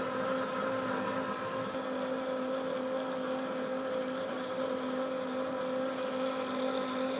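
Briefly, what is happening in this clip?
DoALL vertical band saw running and cutting through a block of H13 tool steel with coolant: a steady machine hum and whine.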